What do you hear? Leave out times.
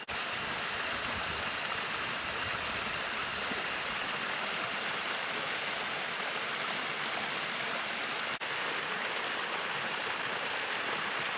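Water rushing over rock in a small jungle stream or cascade: a steady hiss.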